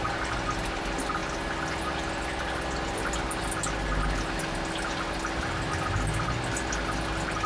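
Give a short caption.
Bread slices frying in hot ghee in a shallow pan: a steady sizzle with many small crackles.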